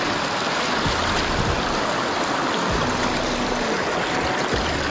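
Shallow river water running and rippling over stones close to the microphone, a steady rushing.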